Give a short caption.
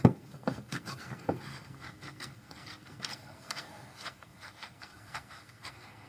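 Plastic cowl drip tray being handled and pushed into place.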